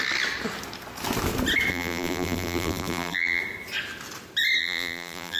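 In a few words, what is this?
cockatiel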